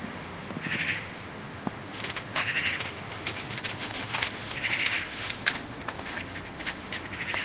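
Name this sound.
kitten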